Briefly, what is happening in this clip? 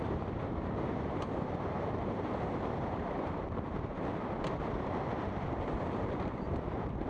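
Steady wind noise buffeting the microphone on the deck of a trimaran under sail, over the rush of water along the hulls.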